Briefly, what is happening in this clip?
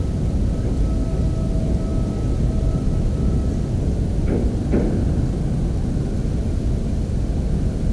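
A steady low rumble.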